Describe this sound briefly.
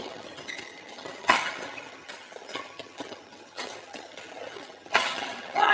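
Badminton rackets striking the shuttlecock in a fast doubles rally.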